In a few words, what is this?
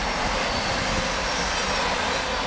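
freight train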